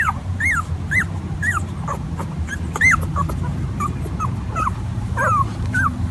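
Two-week-old miniature schnauzer puppies whimpering: a run of short, high squeaks that each fall in pitch, about two a second, fainter and more scattered in the second half. The puppies are uneasy at being outside for the first time.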